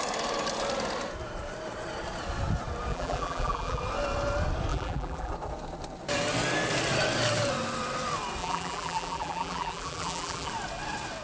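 A scale RC crawler on a Vanquish VS4-10 chassis driving over loose gravel: its electric motor and geared drivetrain whine, rising and falling in pitch with the throttle, over the crunch of tyres on stones. The sound changes abruptly twice, about one and a half seconds in and again just past halfway.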